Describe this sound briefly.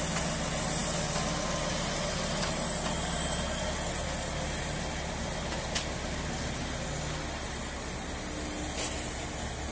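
Boom truck's diesel engine running steadily to drive the hydraulic knuckle-boom crane, its note shifting as the boom is worked.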